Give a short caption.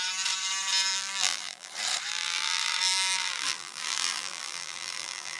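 Small handheld rotary tool spinning a polishing wheel charged with Pikal metal polish against the wheels of a KATO EF81 model locomotive.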